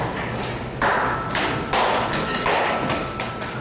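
An irregular run of sharp thumps and slaps from a dancer moving about on the floor. There is one hit at the start, then a quick cluster of about six between one and three and a half seconds in, the loudest in the middle.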